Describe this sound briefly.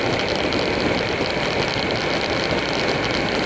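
Motorcycle engine running at road speed with steady wind rush on the mounted camera, holding fairly constant through sweeping curves.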